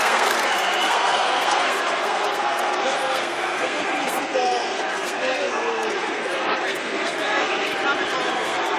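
Steady arena crowd hubbub: many voices blending together, with a few faint individual shouts rising above it now and then.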